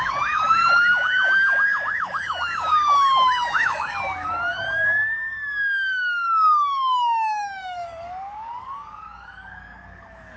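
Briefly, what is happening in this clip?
Emergency vehicle sirens from a responding ambulance and police SUV.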